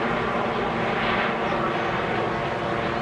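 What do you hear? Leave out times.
Aerobatic biplane flying overhead: the jet-assisted Taperwing Waco (the Screaming Sasquatch) with a steady engine and propeller drone.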